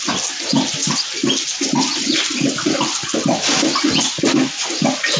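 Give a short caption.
A large dog, a Spanish mastiff, lapping and drinking water from a bucket.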